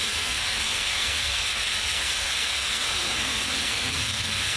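Meat sizzling in fat in a cast-iron skillet: a steady, even frying hiss.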